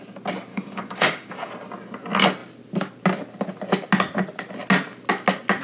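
Small plastic toy figures and accessories clicking and tapping against a wooden tabletop as they are handled, in a quick, irregular run of sharp clicks.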